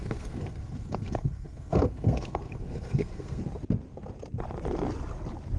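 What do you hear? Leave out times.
Scattered knocks, clunks and scrapes as a person climbs aboard a sit-on-top fishing kayak from a gravel shore and pushes off.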